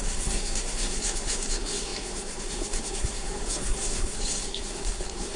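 Coloured pencil scratching across paper in a run of quick, short drawing strokes.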